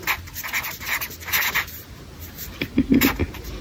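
Felt-tip marker writing a word on paper: a few faint, short strokes, slightly louder about three seconds in.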